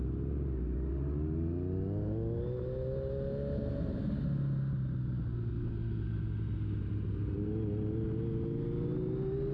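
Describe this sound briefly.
Motorcycle engine running and pulling through the revs, its pitch rising on the throttle and falling as it eases off.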